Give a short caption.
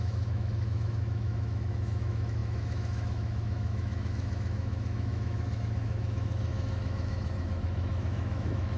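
Diesel locomotive engine running close by.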